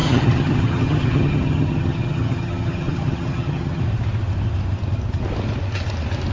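Harley-Davidson V-twin motorcycle engine running steadily on the move, heard from the riding bike, with road and wind noise over it.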